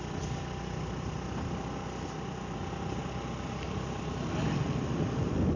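Small two-wheeler engine running at riding speed, with steady rushing road noise. It gets louder near the end.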